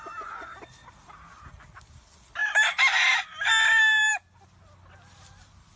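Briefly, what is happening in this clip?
Gamefowl roosters and hens clucking and calling.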